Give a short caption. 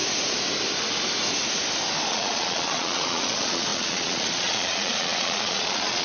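Electric pressure washer running with its water jet spraying, a steady loud hiss, as shampoo foam is rinsed off a car.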